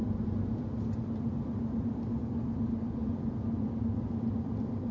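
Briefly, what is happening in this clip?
Car engine running at a steady, unchanging speed with a constant hum, over low rumble.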